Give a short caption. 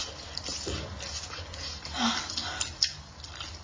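Close-up eating sounds of a person biting into and chewing a crispy batter-fried chicken leg: many short, irregular crunches and chewing clicks.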